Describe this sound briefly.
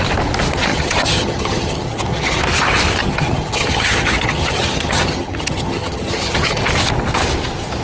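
Pages of a handmade junk journal made of old paper and card being turned by hand, giving irregular papery rustles and flicks.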